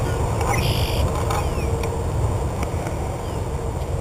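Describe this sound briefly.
Steady low wind rumble on the microphone.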